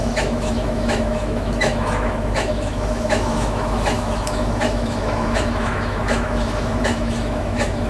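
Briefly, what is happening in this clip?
Potter's wheel motor running with a steady hum while a clay bowl is shaped on it, with a scatter of short, irregular clicks and squeaks throughout.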